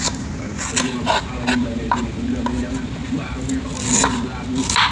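Knife slicing a boiled bamboo shoot thin against a wooden board: irregular short, sharp cuts and taps, the loudest about five seconds in.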